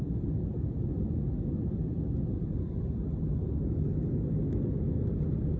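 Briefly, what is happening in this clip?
Jet airliner cabin noise: a steady, loud low rush of the engines and airflow, heard from inside the passenger cabin.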